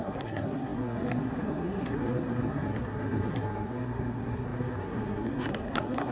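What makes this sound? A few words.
bus engine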